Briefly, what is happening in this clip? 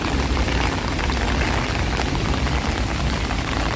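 Steady rain falling: a continuous, even hiss with a low rumble underneath.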